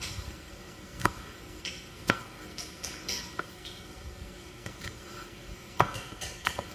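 Chef's knife chopping sweet peppers on a wooden cutting board: irregular sharp knocks of the blade striking the board, the loudest about five and a half seconds in.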